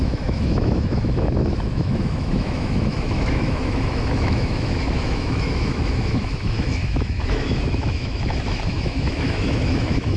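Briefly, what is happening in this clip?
Mountain bike riding fast along a dirt and gravel trail: wind rushing over the microphone, mixed with the tyres rumbling on the dirt. It is a steady, loud noise.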